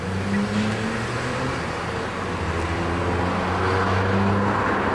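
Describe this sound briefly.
Inside a moving coach.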